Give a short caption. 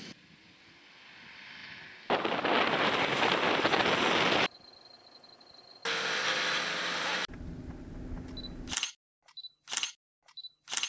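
Brief snatches of off-road vehicle sound cut abruptly one after another.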